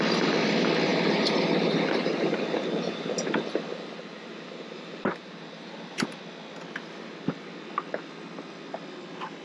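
A steady rushing noise that fades out about three and a half seconds in, then scattered light clicks and knocks from hands working on parts and fittings inside a motorcycle's front fairing. The loudest knock comes about halfway through.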